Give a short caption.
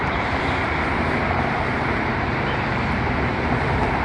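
Steady distant rumble of road traffic.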